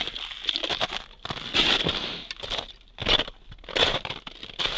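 Steps crunching through dry snow on river ice, about one crunch every two-thirds of a second.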